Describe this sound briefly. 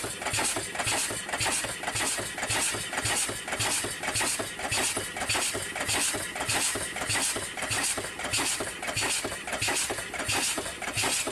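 1880 Payne & Son horizontal steam engine running on steam: a steady, rhythmic chuff of exhaust beats over a constant hiss of steam leaking from the engine's packing gland.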